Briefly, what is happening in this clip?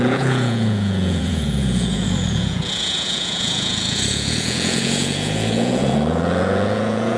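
Ford Ranger turbo-diesel pickup's aftermarket exhaust with resonator and R 5515 muffler.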